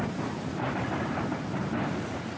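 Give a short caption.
Aerial fireworks going off: a quick, irregular string of bangs and crackles over a continuous low rumble.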